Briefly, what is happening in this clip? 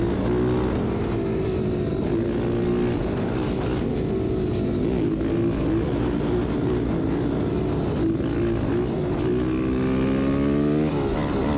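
Mini pit bike engine running under way, its pitch rising and falling with the throttle.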